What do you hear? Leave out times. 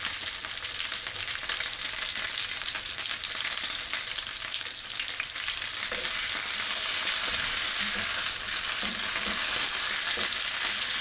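Chicken leg quarters sizzling steadily in hot oil in a nonstick frying pan.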